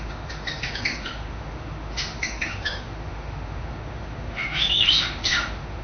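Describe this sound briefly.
Pet cockatiel chattering: quick runs of short high chirps and clicking sounds in several separate groups.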